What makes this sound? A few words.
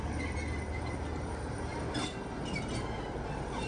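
diesel locomotive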